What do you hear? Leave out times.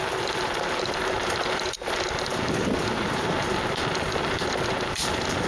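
Bicycle riding along a forest trail: a steady crackling rattle of tyres on the path and the bike's loose parts.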